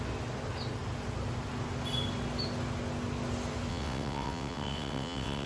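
Steady low background rumble with a steady hum, and a few faint short high chirps scattered through it.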